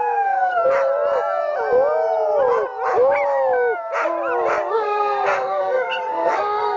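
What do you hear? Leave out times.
A pack of chained sled dogs howling together in chorus: many overlapping howls rising and falling in pitch without a pause.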